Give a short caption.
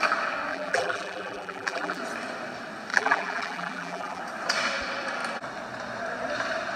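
Ice hockey game in play: skates scraping the ice and sticks and puck clacking, with several sharp knocks spread through, over a faint murmur of voices in the rink.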